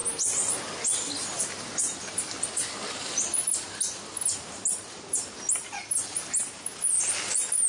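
Squirrel monkeys calling from the trees: a steady series of high, thin peeps, a little more than one a second, some drawn out and falling in pitch.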